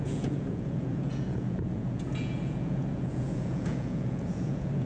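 A steady, loud low machine drone, with a few light metallic clinks of hand tools being handled and one brief ringing clink about halfway through.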